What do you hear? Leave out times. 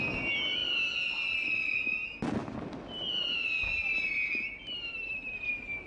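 Aerial fireworks display.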